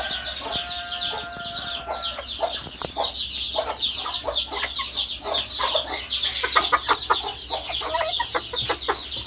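Old English bantam chickens clucking and calling, over a dense, fast run of short high chirps and a steady low hum.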